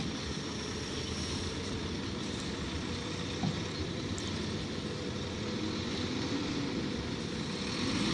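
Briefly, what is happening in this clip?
Diesel engines of heavy tipper dump trucks running, their pitch sliding down and up as they are revved.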